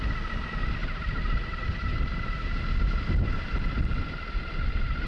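Wind buffeting the microphone on a moving e-bike, a loud uneven rumble, with a steady high whine running alongside.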